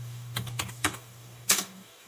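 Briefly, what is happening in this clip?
Password being typed on a computer keyboard at a Windows login screen.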